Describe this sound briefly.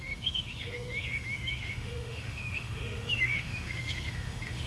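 A chorus of songbirds chirping and singing, many short quick notes overlapping, over a steady low rumble.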